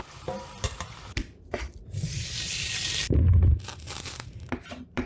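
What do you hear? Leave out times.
Kitchen cooking sounds in quick succession: a chef's knife making sharp chops on a wooden cutting board.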